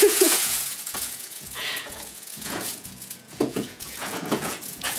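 Plastic shopping bags crinkling and rustling as they are carried and swung. A cat meows briefly at the start and again about three and a half seconds in.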